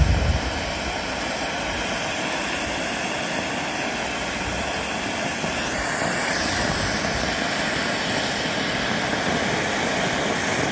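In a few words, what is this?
firework fountain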